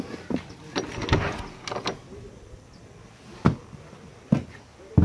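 A wooden door being handled, with a cluster of knocks and clunks, then three single thumps of footsteps on a wooden floor, spaced roughly a second apart.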